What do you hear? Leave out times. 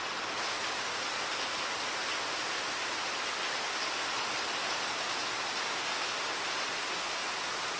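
Heavy rain pouring steadily.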